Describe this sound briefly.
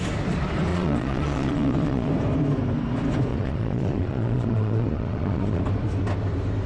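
Can-Am Maverick X3 Max side-by-side's turbocharged three-cylinder engine running hard, heard from inside the open cab.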